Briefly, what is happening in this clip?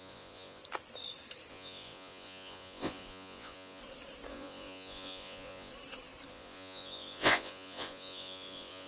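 Insects chirping and buzzing, with scattered sharp clicks.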